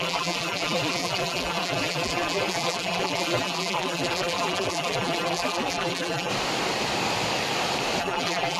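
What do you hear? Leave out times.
Steady rush of water from a small forest waterfall.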